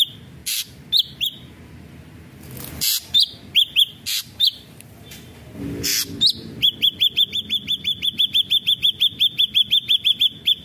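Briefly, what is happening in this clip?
Ashy drongo singing loudly: two long, fast trills of rapidly repeated high notes, with short upswept whistled notes and sharp clicks between them.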